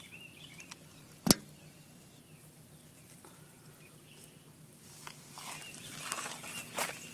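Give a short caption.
Footsteps and handheld-camera handling noise, scattered crunches and rustles.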